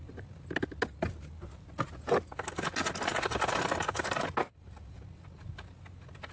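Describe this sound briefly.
Irregular clicks and knocks of metal tools and parts being handled in a truck's engine bay.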